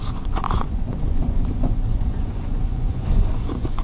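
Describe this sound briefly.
Vehicle driving slowly over a rough dirt forest track: a steady low rumble of engine and tyres.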